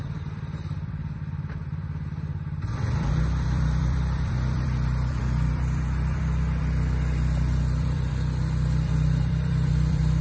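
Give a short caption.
Engine of a small lifted off-road pickup truck running as it crawls across rough ground, with a steady low drone.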